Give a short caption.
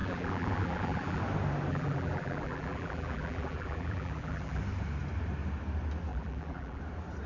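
City street traffic: vehicles passing through an intersection, with engines running and tyre noise on the road.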